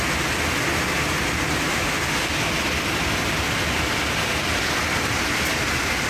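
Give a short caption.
Steady loud rushing noise of an indoor shooting range's ventilation, with a few faint clicks.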